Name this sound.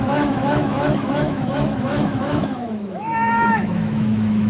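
car engine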